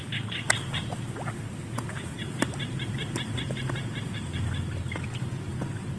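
Small rice-paddy frogs (khiat) calling: fast trains of short, high notes, about five a second, with a break of about a second near the start. A few sharp clicks stand out over a low steady hum.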